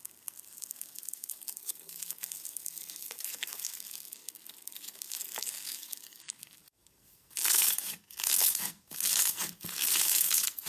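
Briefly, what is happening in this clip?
Fingers pressing and poking slime, giving crackling, popping squishes.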